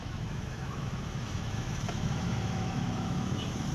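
Road traffic: a motor vehicle's engine running with a steady low hum that grows gradually louder.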